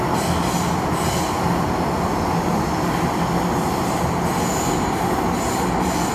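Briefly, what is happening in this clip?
An MTR M-Train metro car heard from inside the carriage as it runs through a tunnel: a loud, steady rumble of wheels on rail with a sustained high squeal from the wheels.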